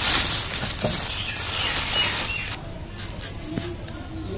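Thin plastic bag crinkling and rustling as ripe tomatoes are tipped out of it into a steel bowl of water, stopping abruptly a little under three seconds in. A few faint clicks follow.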